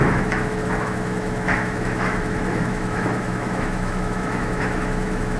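Steady low electrical hum on the microphone line, with a few faint clicks and taps scattered through.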